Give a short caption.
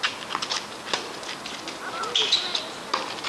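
Birds chirping: an irregular run of short, sharp chirps.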